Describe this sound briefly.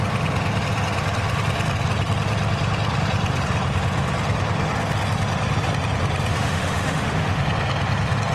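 Many Antonov An-2 biplanes running their nine-cylinder radial engines together: a loud, steady, low drone that does not let up.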